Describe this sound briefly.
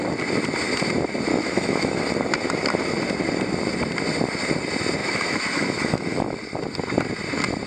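Steady rushing hiss of dog sled runners gliding over packed snow, with wind buffeting the microphone and occasional light knocks.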